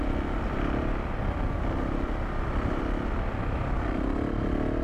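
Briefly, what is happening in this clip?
KTM 690 SMC R's single-cylinder engine running hard under throttle while the supermoto is ridden in a wheelie.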